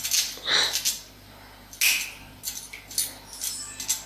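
Light clinks and scrapes of a metal spoon handled against stainless steel bowls, with a sharp click about two seconds in.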